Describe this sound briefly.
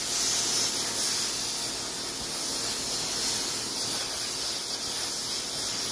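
Eastwood Versa Cut 60-amp plasma cutter cutting through a rusty steel truck frame rail: a steady, continuous hiss of the plasma arc.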